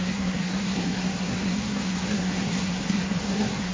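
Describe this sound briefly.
A steady low hum, with faint rustling and a few small ticks from a cloth snake bag being untied and pulled open by hand.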